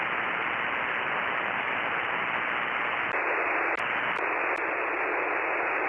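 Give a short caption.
Hiss of a ham radio receiver on 40-metre SSB, with no station transmitting: steady, loud band noise.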